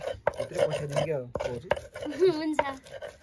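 Stone pestle grinding herbs on a flat grinding stone (sil-lauto), with irregular scraping and knocking strokes of stone on stone.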